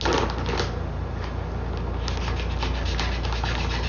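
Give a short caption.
Plastic snack pouch crinkling and crackling in irregular bursts as its sealed top is cut open with a kitchen knife.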